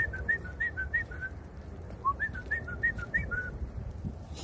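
A person whistling a quick run of two-note chirps, a rising high note then a lower one, repeated several times, then after a short pause a second run: a whistle calling a dog back.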